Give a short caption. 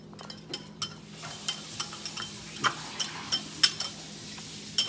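Metal wire whisk beating raw eggs in a glass bowl.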